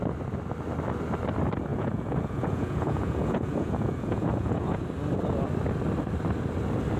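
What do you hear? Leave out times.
Wind buffeting the microphone of a moving two-wheeler, over the engine and road noise; a loud, steady rumble.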